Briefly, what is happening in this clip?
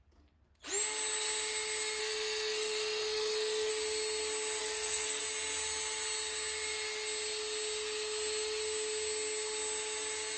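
Cordless drill spinning a chamfering cone against the top edges of a V8 engine block's cylinder bores, deburring them to break the sharp corners so the pistons go in without damaging the rings.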